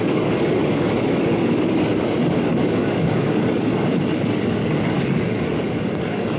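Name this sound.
train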